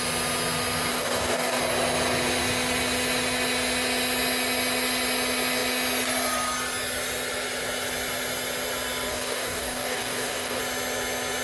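Electric heat gun running steadily, a steady fan hum under a hiss of blowing air, used to shrink heat-shrink tubing over a soldered wire splice. A small click about six seconds in, after which the hiss eases a little.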